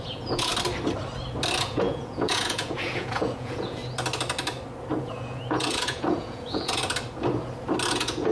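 Ratchet and 36 mm socket on the generator pulley nut, worked in repeated short strokes that click irregularly as the Porsche 356A engine is turned over by hand toward top dead centre.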